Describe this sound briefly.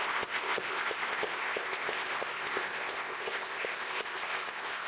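Spectators applauding steadily, dense sustained clapping from a large crowd in a sports hall.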